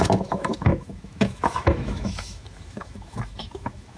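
A quick flurry of clicks and knocks, then two sharp knocks about a second apart with a few lighter taps between, fading to faint handling noise.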